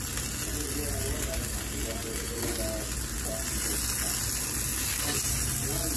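Chicken and diced green peppers frying on a hot griddle: a steady sizzling hiss.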